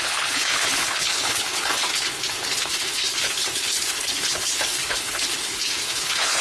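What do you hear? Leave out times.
Noodles, meat and batter sizzling steadily on an electric hot plate, with a few brief louder bursts of sizzle and rustle as ingredients are added and moved about.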